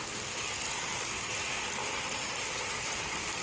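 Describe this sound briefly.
N scale model trains running around a stacked helix of track: a steady, fine clatter of small metal wheels on the rails, with the hum of the tiny locomotive motors.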